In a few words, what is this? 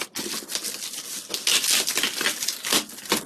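packaging foam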